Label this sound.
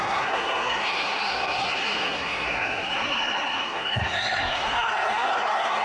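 crowd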